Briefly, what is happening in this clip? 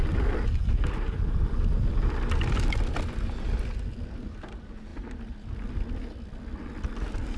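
Santa Cruz Hightower mountain bike riding fast down a dirt singletrack: tyres rolling over dirt and roots, the bike rattling over bumps, and wind rumbling on the camera's microphone.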